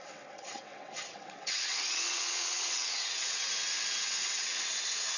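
Dremel 3000 rotary tool's brushed motor starting hesitantly after a few faint clicks. It catches about two seconds in with a high whine that rises, dips in pitch, then settles to a steady run and cuts off at the end. The owner puts the hard start down to carbon brushes not seated right after the repair.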